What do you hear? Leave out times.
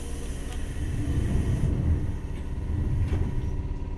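Steady low hum inside a Seibu 301 series resistor-control electric train car.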